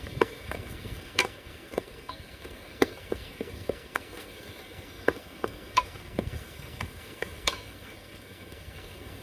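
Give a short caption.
Wooden spatula scraping and knocking against the sides and bottom of an aluminium pot, stirring a ground paste of garlic, galangal and coriander root frying in oil with a light sizzle.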